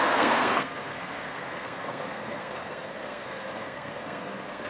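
A van passing close on the street, its tyre and engine noise cut off abruptly just under a second in, followed by steady street noise.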